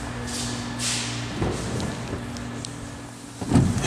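A steady low hum with rustling and footsteps as the camera is carried, then a thump shortly before the end.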